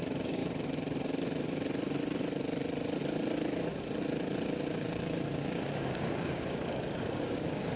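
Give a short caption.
Husqvarna SM510R supermoto's single-cylinder four-stroke engine heard from on board under race load.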